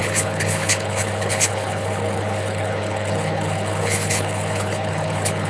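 Felt-tip marker writing on paper: faint short scratchy strokes in clusters, mostly in the first two seconds and again about four seconds in, over a steady low electrical hum.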